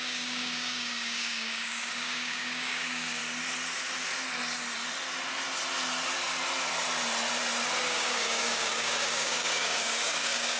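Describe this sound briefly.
Prostock pulling tractor's diesel engine running flat out under full load, dragging the weight-transfer sled.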